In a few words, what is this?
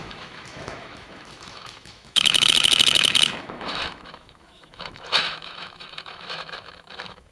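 paintball marker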